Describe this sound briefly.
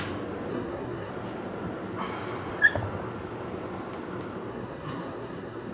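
Handling noise.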